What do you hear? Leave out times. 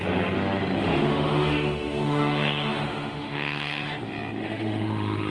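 Motorcycle engines running as the bikes ride past on a road.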